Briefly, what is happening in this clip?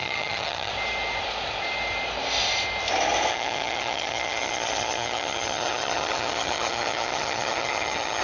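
RC hooklift truck's hydraulic pump running in a steady whine as the hook arm lifts a roll-off container, cutting out and starting up again several times. A warning beeper sounds in regular beeps throughout.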